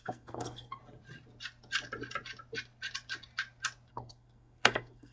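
Small irregular clicks and scrapes of an M12 cable connector being threaded onto the plastic housing of a SICK safeRS radar sensor head, with a sharper click about four and a half seconds in.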